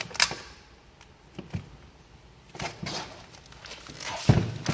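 Avery gloss black vinyl wrap film rustling and crinkling in short scrapes as it is worked by hand and squeegee over a plastic car grille, with a dull knock about four and a half seconds in.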